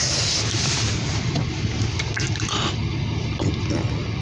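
Steady low hum of a vehicle heard from inside its cabin, with a few faint clicks and rustles scattered through it.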